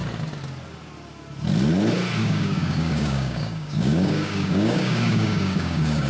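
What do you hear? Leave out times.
Volkswagen Golf IV 2.0-litre four-cylinder petrol engine revved through an aftermarket Supersport sport exhaust. About six quick throttle blips, each rising and falling in pitch.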